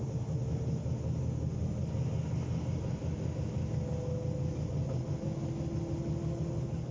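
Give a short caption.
Z 20500-series (Z2N) double-deck electric train running.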